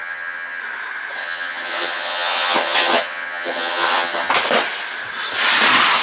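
Rustling and shuffling as a person shifts across vinyl exercise mats and reaches for the camera, with two sharp clicks partway through and handling noise on the microphone near the end, over a faint steady hiss.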